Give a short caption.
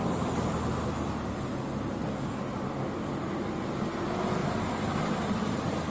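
Heavy loaded diesel truck's engine running steadily under load as the truck climbs slowly past and pulls away, with other road traffic.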